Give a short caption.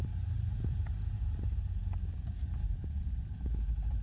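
Polaris ACE 570's single-cylinder engine running under load as the stock machine is driven through mud, a steady low rumble with scattered light clicks and knocks.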